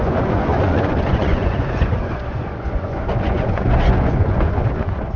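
Strong wind buffeting the microphone with a low, uneven rumble, while boots crunch on a stony path.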